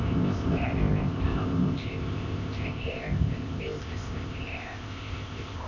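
A faint, distant voice speaking a prayer over a steady low rumble of room noise that slowly fades.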